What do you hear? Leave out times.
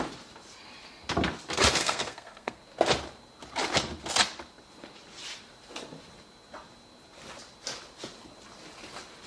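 Frozen food packages and plastic totes being packed into a chest freezer: irregular knocks and thuds with stretches of plastic wrapping rustling.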